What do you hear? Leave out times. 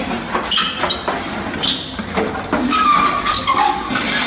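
Hands and a stick rubbing and scraping the inside and rim of a large brass pot, drawing a stream of squeaks, clicks and short metallic rings.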